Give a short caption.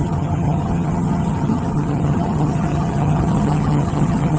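Chrysler Voyager's diesel engine accelerating hard from low speed, heard from inside the cabin, with an add-on power-boost box connected.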